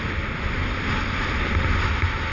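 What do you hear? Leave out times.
Wind buffeting the microphone while skiing fast downhill, with skis hissing and scraping over packed snow.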